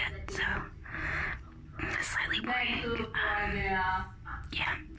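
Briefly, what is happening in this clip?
A woman whispering close to the microphone, in a continuous run of hushed talk.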